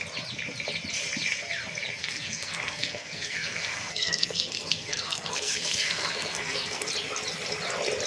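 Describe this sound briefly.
Pieces of raw rohu fish frying in hot oil in a kadai, with a steady sizzle and many fine crackles and spits.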